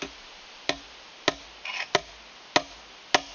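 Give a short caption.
Hammer blows on wood: a long series of sharp strikes with a short ring after each.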